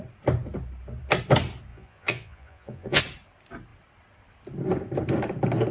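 Clicks and knocks of a robot's HDPE drive wheel being slid onto its shoulder bolt and seated by hand, with a burst of rattling and scraping near the end.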